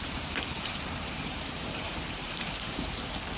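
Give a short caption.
Charcoal fire crackling with scattered sharp pops under a roasting whole sheep.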